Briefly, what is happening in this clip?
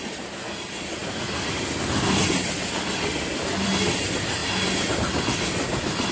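Union Pacific coal train's cars rolling past close by: a steady loud rumble of steel wheels with clickety-clack over the rail joints.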